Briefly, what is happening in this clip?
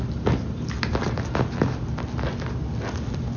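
Miniature poodle puppies scampering and playing on carpet: scattered light taps and scuffs of small paws, a few sharper clicks among them, over a low steady hum.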